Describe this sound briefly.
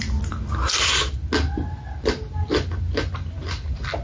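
Close-miked ASMR wet mouth sounds of a person biting, crunching and chewing raw cucumber: many short, crisp clicks and crunches.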